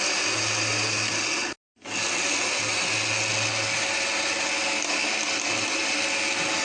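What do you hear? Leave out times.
Sayona juicer/blender with its grinding-mill jar running steadily, grinding dry oats into flour.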